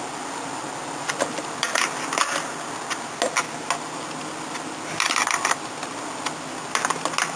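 A series of sharp clicks and knocks in irregular clusters over a steady low hum.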